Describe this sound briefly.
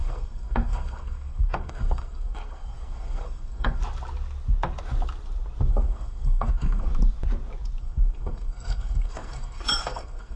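Spatula stirring rice cake slices and oysters in a metal pot of boiling soup: scattered light knocks and scrapes against the pot.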